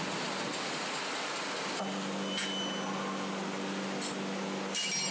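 Steady rushing roar of foundry machinery, with a low steady hum coming in about two seconds in.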